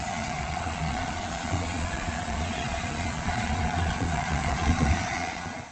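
Steady hiss and low rumble of a steam train standing at a station platform. It cuts off suddenly just before the end.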